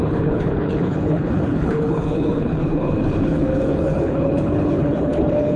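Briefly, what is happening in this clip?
Tram running along its track, heard from the driver's cab.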